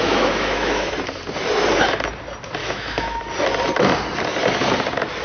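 Handling noise from a SolarisKit solar collector's absorber pipe being clipped into the notched clear plastic supports while the frame is turned on a table: soft rubbing and scraping with a few light clicks, the sharpest about four seconds in.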